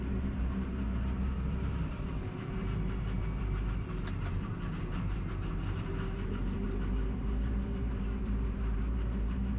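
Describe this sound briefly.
Steady drone of a Massey Ferguson 7718S tractor's six-cylinder diesel engine, heard from inside the cab while the tractor drives at an even speed.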